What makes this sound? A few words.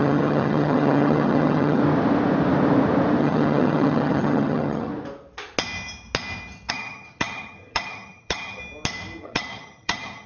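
hammer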